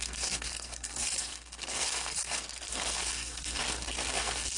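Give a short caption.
Thomas & Friends Minis plastic foil blind bag crinkling in a rapid, irregular crackle as hands squeeze and pull at it.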